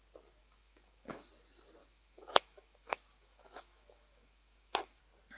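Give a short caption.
A knife chopping an onion on a plate: irregular, spaced-out sharp taps as the blade cuts through and strikes the plate.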